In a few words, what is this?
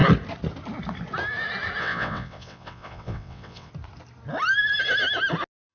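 horse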